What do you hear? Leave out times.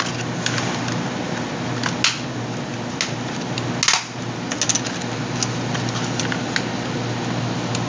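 Scattered small plastic clicks and snaps as the plastic case of a Magellan RoadMate 1700 GPS is pried apart by hand.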